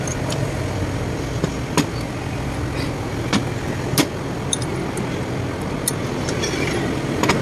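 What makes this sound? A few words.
hand tools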